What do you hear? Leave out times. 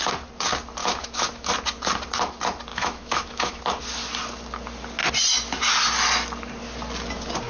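Chef's knife chopping a peeled onion on a plastic cutting board.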